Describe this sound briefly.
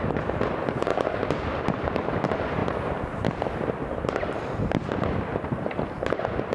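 New Year's Eve fireworks going off across many displays at once: an unbroken barrage of overlapping bangs, pops and crackles with no gaps.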